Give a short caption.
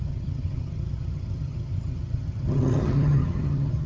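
Audi A3 2.0 TDI four-cylinder turbodiesel, heard at the tailpipe, being revved repeatedly while the car stands still. Its pitch climbs and falls back with each rev.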